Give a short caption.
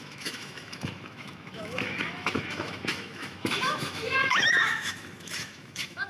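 Children shouting and calling out to each other during a football game, with occasional knocks of kicks on a light plastic ball.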